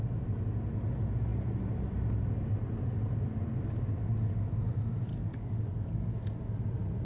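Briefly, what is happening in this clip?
Inside a moving car's cabin: steady road and engine rumble while cruising on the highway.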